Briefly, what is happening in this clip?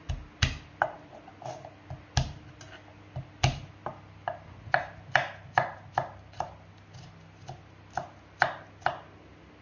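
Kitchen knife slicing garlic cloves on a wooden cutting board: sharp taps of the blade on the board, coming in irregular runs with short pauses.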